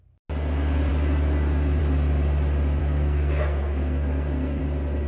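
An engine idling steadily with a constant low hum. It starts abruptly about half a second in.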